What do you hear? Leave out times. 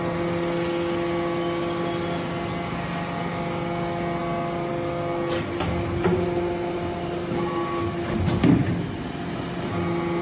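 Hydraulic briquetting press running as it compacts metal chips into round pucks.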